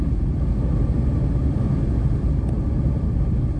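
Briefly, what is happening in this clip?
Steady low rumble of a car driving at highway speed on a wet, snowy road, heard from inside the cabin: tyre and engine noise.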